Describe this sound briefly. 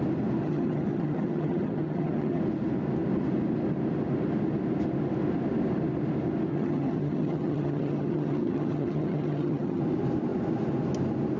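Jet airliner cabin noise in flight: the steady, unbroken rumble of engines and airflow as heard from a window seat.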